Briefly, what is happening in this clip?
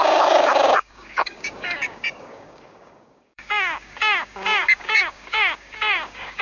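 A flock of ibises calling.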